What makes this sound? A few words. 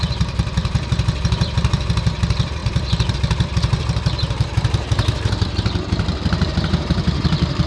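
motorcycle engine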